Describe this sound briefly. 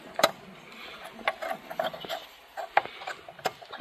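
Clicks and light plastic knocks from an H8 fog light bulb being fitted and twisted by hand into the plastic housing of a fog light.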